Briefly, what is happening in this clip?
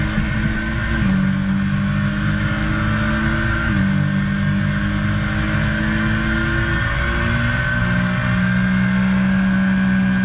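Triumph sports motorcycle engine heard from on board, running steadily at low revs.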